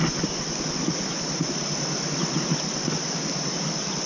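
Insects trilling steadily in an even, high-pitched drone, with a few faint soft ticks.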